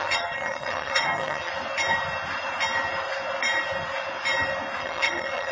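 Diesel locomotive standing and running steadily, with a warning bell striking about once a second over it.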